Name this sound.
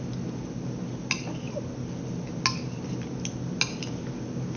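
spoon on plate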